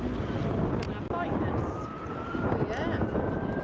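Wind buffeting the microphone at a marina quayside, with people talking in the background. From about one and a half seconds in, a faint high tone slowly rises in pitch.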